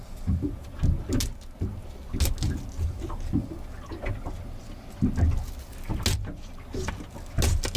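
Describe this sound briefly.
Knife sawing and cracking through spiny lobster tail shells on a paper plate: irregular crunches and sharp cracks, some louder than others, over a low rumble.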